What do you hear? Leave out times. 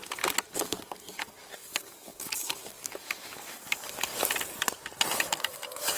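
Hurried footsteps crunching and crackling through dry fallen leaves and twigs, with many small irregular snaps.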